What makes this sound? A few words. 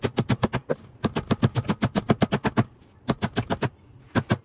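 hand tool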